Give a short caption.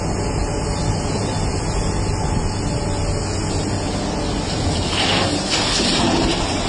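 Kobelco SK380HD excavator's diesel engine running steadily under load as it digs and swings.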